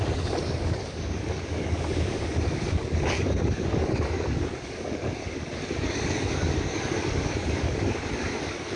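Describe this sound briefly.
Wind buffeting the microphone over ocean surf washing against rocks, a steady, rumbling noise that rises and falls.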